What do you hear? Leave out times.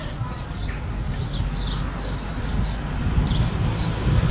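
Small garden birds chirping and calling over and over in quick, short high notes.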